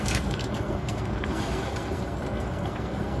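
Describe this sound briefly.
A pot of soup boiling on the stove: a steady rumbling hiss with a few faint clicks.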